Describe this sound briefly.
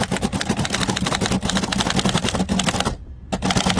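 Fast typing on a 1925 Remington Model 2 portable typewriter.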